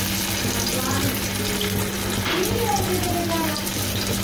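Hot oil sizzling steadily in a frying pan around masala-marinated fish pieces as they shallow-fry.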